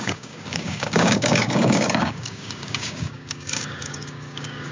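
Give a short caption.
A freshly landed northern pike thrashing and slapping against a plastic kayak deck while metal jangles and clicks as the jerkbait's hooks are worked free.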